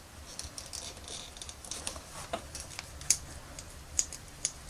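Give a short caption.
Irregular small clicks and scrapes of hand work on a hard plastic action-figure pelvis, as a screwdriver and thread force a tight rubber leg connector through its hole. The clicks come unevenly.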